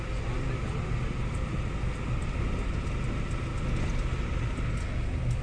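Loaded goods truck's engine running steadily at cruising speed, with road and wind noise. It is heard from inside the cab as a continuous low rumble.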